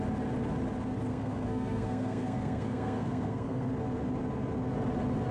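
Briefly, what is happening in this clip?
Cog railway railcar running uphill, heard inside the passenger car: a steady diesel and gear drone with several held tones.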